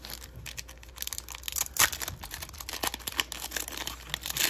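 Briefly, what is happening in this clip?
Foil wrapper of an Upper Deck Synergy hockey card pack crinkling and tearing as it is pulled open by hand, a dense run of quick irregular crackles.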